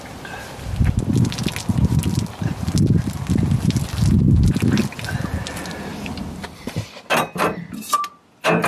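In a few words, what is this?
cups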